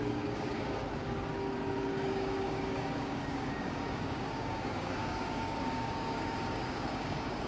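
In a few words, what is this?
forklift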